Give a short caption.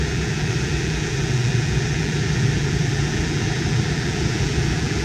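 Land Rover Discovery TD5's five-cylinder turbodiesel held at high revs with its 37-inch tyres spinning in deep snow, a loud, steady note.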